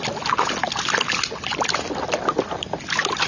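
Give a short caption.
Muddy water sloshing and splashing in a plastic basin as a hand swishes and scrubs a plastic toy helicopter through it, in quick, irregular splashes.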